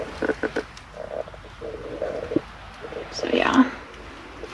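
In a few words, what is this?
straw rustling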